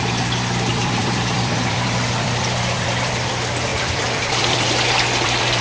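Water trickling and running into an aquaponics fish tank over a steady low hum. The water grows slightly louder and brighter about two-thirds of the way through.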